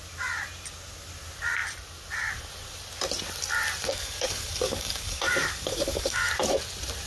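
Perforated steel ladle scraping and clinking against an aluminium kadai while stirring onions and spice powders frying in oil, starting about halfway through, over a faint sizzle. Crows caw repeatedly in the background throughout.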